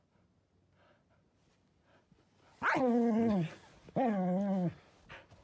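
Dog barking twice, two drawn-out barks about a second apart, each falling in pitch, starting about three seconds in.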